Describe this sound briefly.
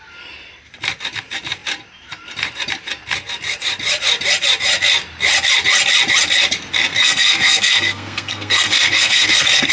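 Hand hacksaw cutting through a short length of iron rod.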